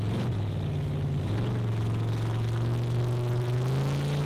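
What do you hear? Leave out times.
Engine of an old Jeep-bodied off-road competition car revving up and down as it manoeuvres.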